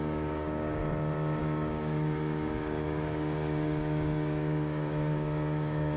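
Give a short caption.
15 hp outboard motor on a fibreglass boat running steadily at cruising speed.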